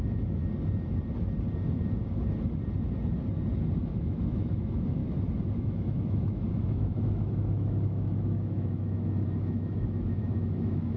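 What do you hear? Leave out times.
Boeing 737-800's CFM56-7B turbofan engines at takeoff thrust, heard from inside the cabin during the takeoff roll: a steady loud rumble with a faint high whine over it.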